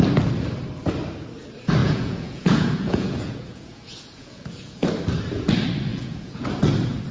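Bodies thudding onto tatami mats as aikido partners are thrown and take breakfalls, several heavy thuds at irregular intervals, with voices in a large hall.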